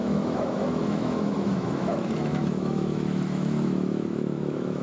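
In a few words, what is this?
vehicle engine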